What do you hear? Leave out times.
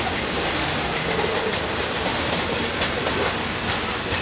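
Freight cars of a manifest train rolling past in a steady rumble, with the wheels clicking over rail joints now and then.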